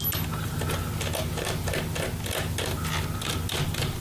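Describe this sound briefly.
Light, irregular clicks and taps of a small Phillips screwdriver working tiny metal screws out of a laptop's battery mounts, a few sharper clicks standing out, over a steady low hum.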